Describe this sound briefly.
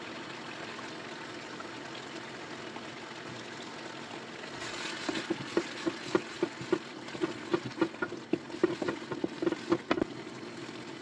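Wooden spatula stirring and scraping a thick masala gravy in a non-stick frying pan as it bubbles and sizzles on the stove.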